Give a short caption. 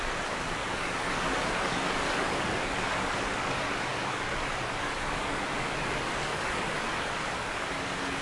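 Sea waves washing onto the shore.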